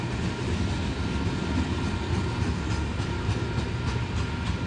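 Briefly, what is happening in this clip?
Freight train of boxcars and tank cars rolling past, its steel wheels rumbling steadily over the rails.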